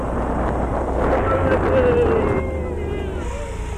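Wind rumbling on the microphone. Over it, a drawn-out wavering tone slowly falls in pitch.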